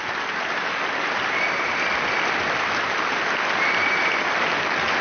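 Large audience of seated delegates applauding, swelling over the first second or so and then holding steady.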